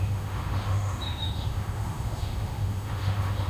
Soundscapes > Nature
24h ambiance pt-10 - 2025 04 16 18H00 - 20H37 Gergueil Greenhouse
MS, afternoon, weather, Mid-side, April, country-side, Cote-dor, windless, France, 2025, Rural, plastic, over-night, 21410, late, green-house, Night, raining, Zoom-H2N, Gergueil, rain-shower, H2N, rain, Bourgogne-Franche-Comte, field-recording